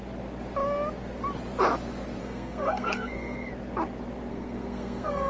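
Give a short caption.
A prairie dog's abnormal, laboured breathing: a string of short squeaky whistles, some bending up and down, between brief noisy breaths.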